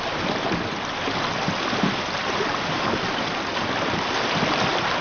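Sea water lapping and sloshing close by: a steady splashing hiss with small irregular splashes.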